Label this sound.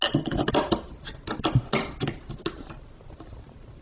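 plastic packaging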